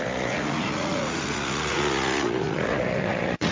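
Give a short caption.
Motocross dirt bike engine running on the track, its pitch wavering up and down as the throttle opens and closes.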